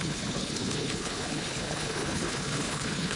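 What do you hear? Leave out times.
N-gauge model diesel railcar set running past on TOMIX sectional track.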